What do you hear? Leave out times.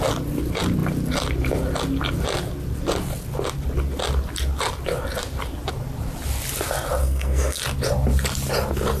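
Close-miked eating of a som tam meal with crispy fried pork: repeated sharp crunching bites and chewing.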